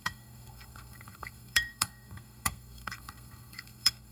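Metal spoon clinking and scraping against a ceramic bowl while stirring flour and water into a paste. The taps are irregular, with a few louder clinks that ring briefly, about two seconds in and near the end.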